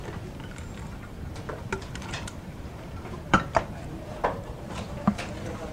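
Students tapping calculator keys: faint, scattered clicks and taps in a near-silent room, with two sharper clicks about three and a half seconds in.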